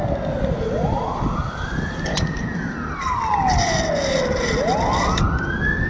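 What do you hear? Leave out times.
Siren wailing.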